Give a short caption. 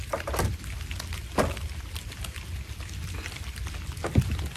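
Light rain pattering on a pond and wooden dock, with many scattered drops ticking.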